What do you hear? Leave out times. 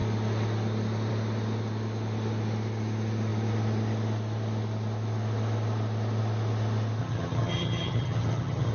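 Diesel engine of a Duomatic 08-32 track tamping machine running steadily with a low, even hum.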